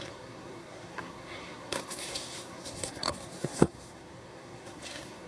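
Steel shovel digging in stony soil: scraping and a string of sharp clinks as the blade strikes stones, the loudest clink a little past halfway.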